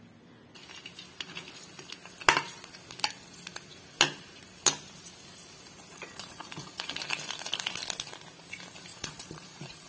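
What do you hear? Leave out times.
Puris, small dough discs for pani puri, frying in hot oil in a kadai: a steady sizzle.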